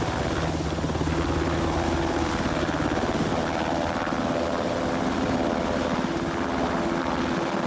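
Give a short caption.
UH-60 Black Hawk helicopter hovering low over water to fill a slung firefighting water bucket, its rotors and twin turbine engines running loud and steady.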